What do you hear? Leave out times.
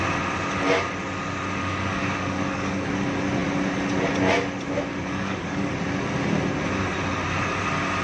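Hino Ranger bus's diesel engine running under way, heard from inside the driver's cab, with road and rattle noise.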